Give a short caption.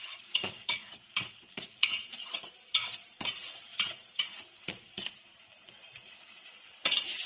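A spoon stirs and scrapes crumbly curdled milk in a stainless steel pan on the stove, with quick irregular scrapes and knocks over a light sizzle as the curds cook down into milk kova.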